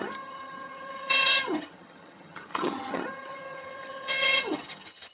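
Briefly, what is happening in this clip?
Panasonic KX-P1524 24-pin wide-carriage dot-matrix printer printing a banner.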